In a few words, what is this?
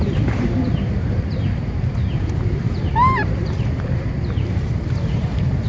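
monkey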